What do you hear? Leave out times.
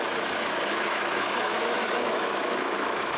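Two twin-turbine helicopters, an AgustaWestland AW169 and an AW109 Trekker, flying a display: a steady rush of rotor and turbine noise.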